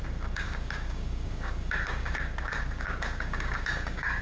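A deck of tarot cards being shuffled by hand: an irregular run of light clicks as the cards flick and slap against each other, a few sharper ones about two seconds in and near the end.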